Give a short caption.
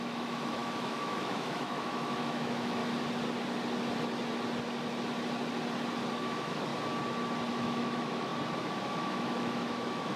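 Water turbine and generator set running at speed: a loud, steady machine noise carrying a constant hum-like tone with a higher whine above it.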